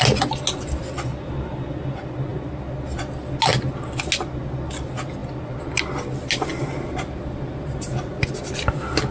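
Scattered light clicks and taps from small plastic model-kit parts and tools being handled, with the loudest just after the start and about three and a half seconds in.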